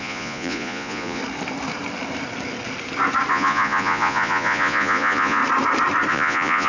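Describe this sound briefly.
Built-in DC sound chip of an HO scale Thomas model locomotive playing a steam engine's chuffing.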